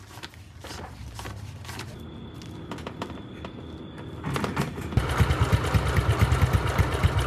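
Small motorcycle: a few clicks and handling noises, then about four and a half seconds in its engine runs loudly with a fast low pulsing. The engine sound stops abruptly just before the end.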